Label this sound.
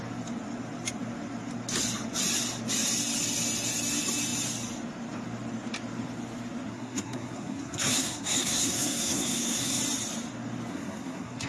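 electric screwdriver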